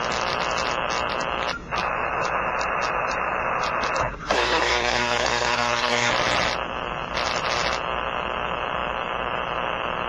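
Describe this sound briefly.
Powerline interference heard through a Kenwood TS-480 transceiver's receiver: a harsh, steady static hiss full of crackles.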